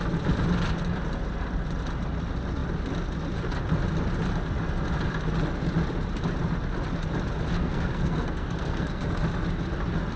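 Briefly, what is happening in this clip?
Van's RV-4's piston engine and propeller running at low power while the plane taxis on grass, heard from inside the cockpit: a steady low drone with a hissing, rumbling noise over it.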